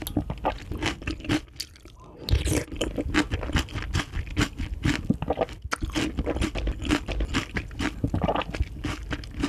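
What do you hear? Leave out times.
Close-up chewing with many short, crisp crunches: mouthfuls of scallion kimchi and water-soaked rice being bitten and chewed.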